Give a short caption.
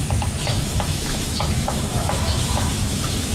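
Sparrows pecking seed off a hard plastic tray: an irregular patter of small sharp taps, with a few faint short chirps now and then.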